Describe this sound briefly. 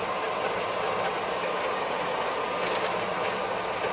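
Kubota 75-horsepower tractor driving along a road at steady speed, heard from inside its cab. The diesel engine and drivetrain make a steady hum with a rattle over it.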